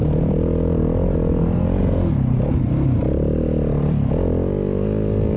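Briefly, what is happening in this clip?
Yamaha WR250F dirt bike's single-cylinder four-stroke engine running under way, its revs rising and falling over and over as the throttle opens and closes.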